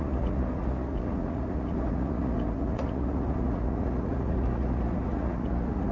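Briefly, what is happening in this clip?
Fiat Uno heard from inside the cabin while cruising: a steady low engine hum under tyre and road noise.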